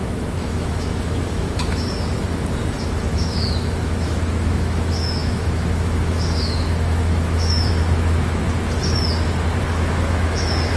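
A bird calling a short, high note that slides downward, repeated about every second and a half, over a steady low background hum.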